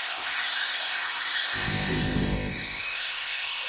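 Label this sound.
hair clipper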